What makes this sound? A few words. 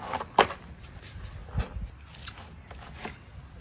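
knife chopping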